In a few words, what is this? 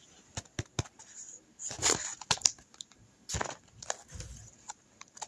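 paper bag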